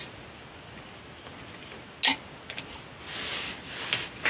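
A sharp click a little over two seconds in, then a few softer clicks and a brief rustle: a USB current meter and charging cable being plugged into a wall charger.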